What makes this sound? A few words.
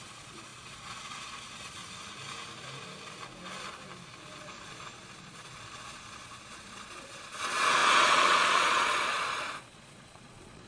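burning powder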